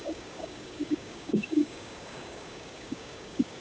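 A pause in talk-radio audio: mostly quiet, broken by a few faint, brief low sounds scattered through it.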